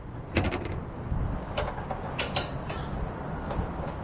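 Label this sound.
roof rack clamp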